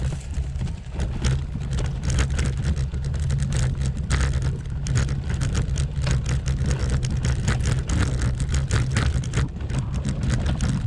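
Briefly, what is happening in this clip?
Bicycle riding over cobblestones (pavé): a continuous heavy rumble with a dense, fast rattle as the tyres and frame shake over the stones.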